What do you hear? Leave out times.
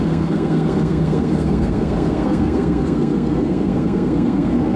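Steady cabin noise of a Boeing 737-700 taxiing after landing, its CFM56-7B engines at low taxi power.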